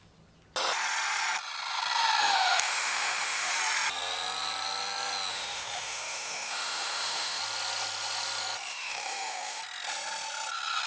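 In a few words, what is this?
bench grinder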